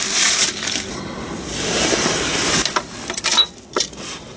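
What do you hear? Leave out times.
Paper towel scrubbed hard over the flywheel's friction face, a dense papery rubbing that cleans the surface for a clutch fitting.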